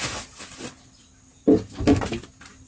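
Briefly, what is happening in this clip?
Plastic sacks rustling and bumping as they are handled and lifted onto a motorcycle, with a few sharper knocks.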